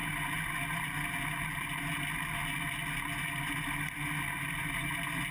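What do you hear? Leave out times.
Winged dirt late model race car's V8 engine running at a fairly steady pitch, heard from inside the car.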